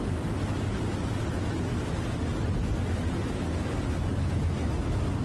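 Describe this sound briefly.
Floodwater and mud rushing down a swollen channel, a loud, steady noise without a break.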